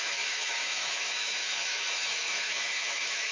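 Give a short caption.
Angle grinder cutting into the steel shell of an air tank, a loud, steady, high-pitched grinding.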